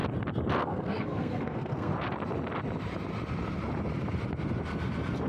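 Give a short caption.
Heavy wind buffeting on a phone microphone while moving along a road, a steady low rumble with road traffic under it.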